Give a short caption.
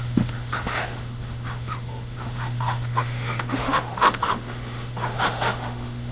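Domestic ducks giving many short, scattered quacks and calls, hens fussing as eggs are taken from their nest boxes. A steady low hum runs underneath.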